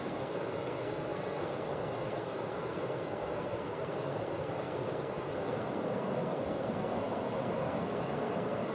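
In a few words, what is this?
rapids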